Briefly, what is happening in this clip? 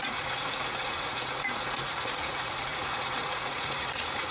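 Ground beef with chopped peppers and onions frying in a nonstick pot, sizzling steadily.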